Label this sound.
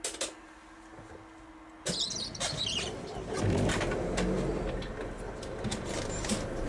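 car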